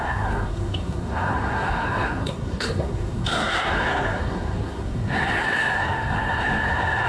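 A person breathing heavily through a wide-open mouth in several long, airy breaths with short pauses between them, and a short wet mouth click a little before two and a half seconds in.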